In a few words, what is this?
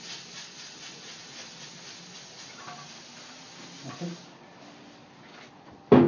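pressure sprayer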